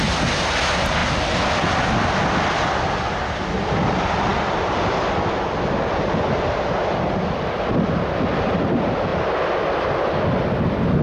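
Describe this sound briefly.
Boeing 777F freighter landing and rolling out along the runway, heard through its GE90 engines.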